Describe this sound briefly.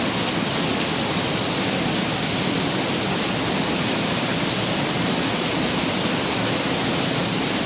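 Waterfall pouring over sandstone ledges: a steady, unbroken rush of falling water.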